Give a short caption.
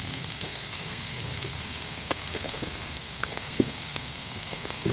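T-bone steak and corn on the cob sizzling on a grill grate.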